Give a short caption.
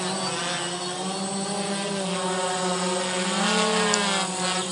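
DJI Phantom FC40 quadcopter's propellers humming in flight, the pitch wavering up and down as the motors change speed.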